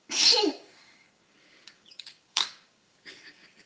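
Noise putty squelching in its plastic tub as a child presses it: a loud squelch about half a second in that drops in pitch, then a shorter one later, with small clicks between.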